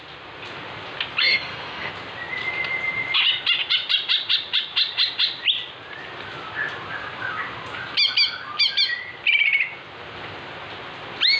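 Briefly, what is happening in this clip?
Male green leafbird (cucak ijo) calling excitedly: sharp chirps, whistled upward and downward slurs and squawky notes.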